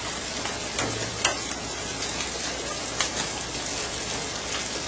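Steady rush of sea water and spray churning along a fishing boat's hull, over a low steady hum, with a few sharp knocks, the loudest about one and a half seconds in.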